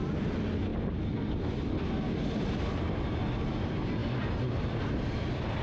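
Vintage Lisbon tram running along its track: a steady rumble of steel wheels and running gear on the rails, with wind buffeting the microphone.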